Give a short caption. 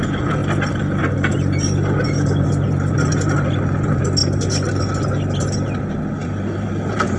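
Hitachi mini excavator's diesel engine running steadily while it works, its note easing and returning a few times as the hydraulics take load, with occasional metallic clanks from the bucket and tracks.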